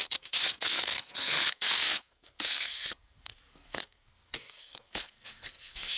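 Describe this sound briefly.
Loud, harsh crackling hiss that drops out abruptly several times.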